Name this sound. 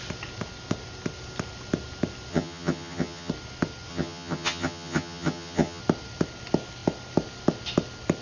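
strainer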